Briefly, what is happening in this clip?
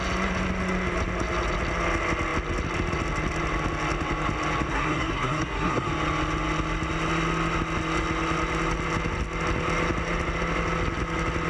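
Sport motorcycle engine running at cruising speed through curves, over steady wind rush.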